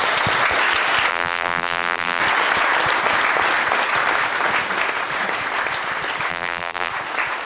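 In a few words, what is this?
applause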